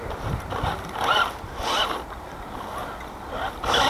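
Brushed electric motor and gears of a 1/10 four-wheel-drive RC truck whirring in three short bursts as it is driven in throttle blips over rough grass.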